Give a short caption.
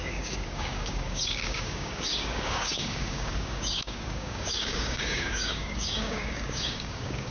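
Garden birds chirping.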